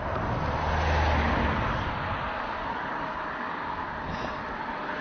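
Road traffic noise heard from a bicycle at the roadside: a steady rush of vehicle and road noise, with a passing vehicle's low engine hum loudest about a half to one and a half seconds in.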